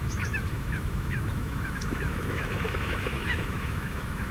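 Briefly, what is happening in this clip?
Waterbirds on a pond calling over and over.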